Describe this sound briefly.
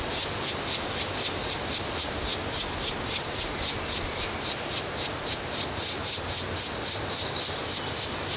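Black woodpecker nestlings begging at the nest hole.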